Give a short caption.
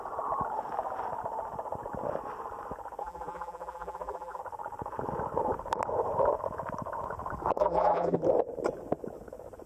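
Creek water heard through an underwater camera: muffled gurgling and bubbling.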